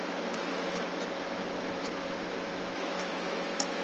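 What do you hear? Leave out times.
Computer keyboard keys clicking now and then as code is typed, a few sharper clicks standing out over a steady hiss and low hum.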